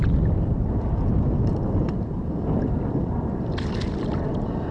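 Wind noise on the microphone over a hooked largemouth bass splashing and thrashing in shallow water at the shoreline, with a few short splashes, the clearest about four seconds in.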